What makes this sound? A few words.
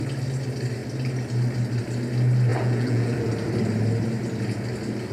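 background hum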